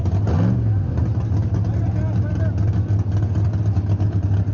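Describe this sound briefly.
Drag race car engines running loud and steady at low revs.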